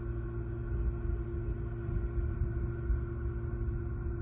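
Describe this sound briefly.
Steady mechanical hum: a low rumble with several fixed tones held unchanged, like an engine or machine running at a constant speed.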